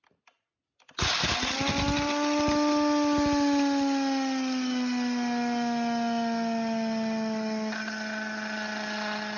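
Ninja Professional blender switching on about a second in and running at full speed with a loud, steady motor whine that drifts slightly lower in pitch. For the first few seconds hard M&M candies clatter and crack against the blades and jar, then the sound evens out as they are ground to a dry powder.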